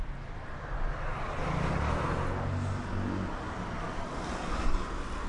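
A car driving past, its engine and tyre noise swelling to a peak about one and a half seconds in and then fading away, over steady traffic background.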